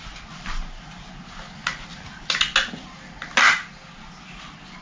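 Mechanism of a Panzer Arms BP-12 bullpup shotgun being worked by hand: scattered sharp metal clicks, a quick cluster of them near the middle, and the loudest clack about three and a half seconds in. The parts are stiff, and the owner thinks they may need a little lube.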